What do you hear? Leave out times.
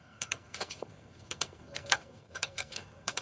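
Ratchet wrench clicking in quick runs as the camshaft cap nuts on an Alfa Romeo twin-cam head are tightened down.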